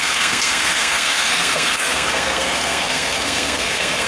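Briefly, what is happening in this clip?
Frying pan of onion, garlic and mashed canned milkfish (bangus) sizzling, with a utensil knocking and scraping against the pan in sharp clicks.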